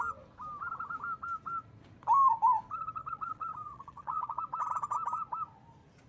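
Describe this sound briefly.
Zebra doves (perkutut) singing, several birds answering one another.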